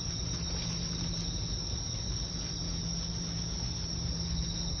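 Insects singing, a steady high-pitched tone that runs on unbroken, over a low steady hum.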